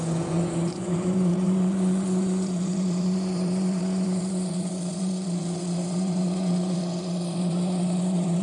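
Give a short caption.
Diesel farm tractors pulling a weight sled, one after the other. The first engine works steadily under load with a high whine above it.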